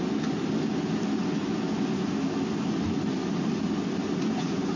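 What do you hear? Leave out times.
Steady cabin noise inside a twin-engine Boeing 757-200 taxiing on idle engine power, a constant low drone, with a few faint brief clicks.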